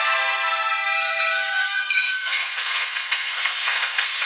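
MBTA commuter rail EMD F40PH diesel locomotive sounding its horn as it passes close by, the chord dipping in pitch and cutting off about two seconds in. Then the locomotive and coaches rush past with loud wheel and rail clatter.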